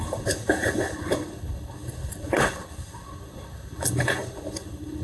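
Light clicks and rattles of a hand mixer's motor and gear assembly being handled on a wooden workbench, with one sharp click about two and a half seconds in, the loudest sound, and a few more clicks near the end.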